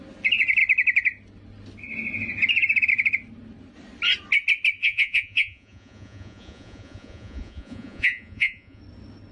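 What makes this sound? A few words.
bulbul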